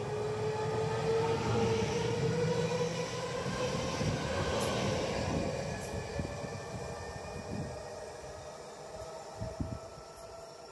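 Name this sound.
electric train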